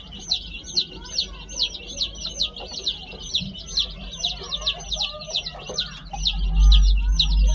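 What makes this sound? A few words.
chick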